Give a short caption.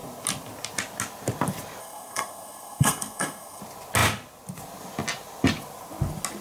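K'nex plastic rods and connectors being handled and snapped together on a wooden table: irregular small clicks and taps, with four much louder snaps spread through.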